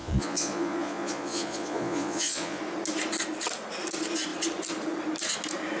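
Metal vegetable peeler scraping the skin off a raw potato in short, irregular strokes, about two to three a second.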